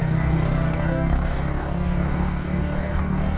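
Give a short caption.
Yamaha XSR155's single-cylinder engine and exhaust running as the motorcycle rides along, heard from the rider's helmet.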